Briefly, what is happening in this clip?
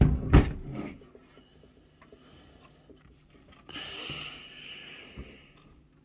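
Metal small form factor PC case (Fujitsu Esprimo) being handled and closed up: a run of knocks, clicks and scrapes.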